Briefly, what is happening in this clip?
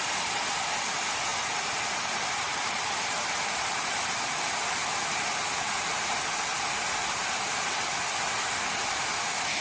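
Waterfall spilling over rocks into a stream bed: a steady, even rush of water.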